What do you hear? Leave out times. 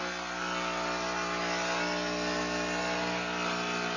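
Handheld cordless power saw with a metal-cutting blade cutting through a carbon-fibre hood panel. It starts abruptly and runs at one steady pitch throughout, really loud.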